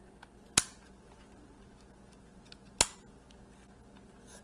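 Lens cover switch of a Sony HDR-CX240 Handycam camcorder slid to open and close the built-in lens cover: two sharp clicks about two seconds apart, the second louder.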